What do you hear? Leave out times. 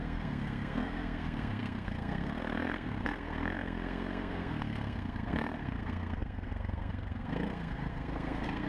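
Dirt bike engine up close, revving up and down repeatedly as it is ridden over a rough forest trail, with a few sharp knocks and rattles.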